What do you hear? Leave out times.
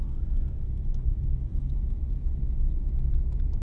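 Steady low engine and road rumble heard inside a moving vehicle's cabin on a snow-covered mountain road, with scattered faint clicks and ticks over it.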